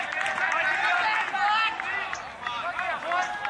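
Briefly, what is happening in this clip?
Several players' voices shouting and calling to each other across an open playing field, overlapping and somewhat distant, during an ultimate frisbee point.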